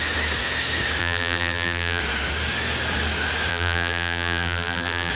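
Steady rushing rumble of a rider being dragged over grass on a tow rope behind a moving golf cart, with a steady high whine running through it.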